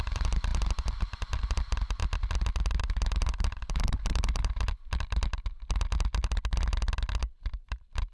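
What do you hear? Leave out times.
Mountain bike rolling down a rough dirt trail, with loud, dense rattling and clattering from the bike and its mounted camera shaking over the ground.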